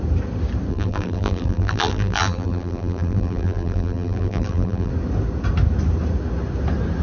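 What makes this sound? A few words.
dryer repair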